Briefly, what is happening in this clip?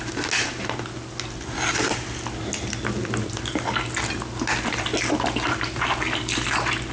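Two people slurping and chewing spicy noodles close to the microphone.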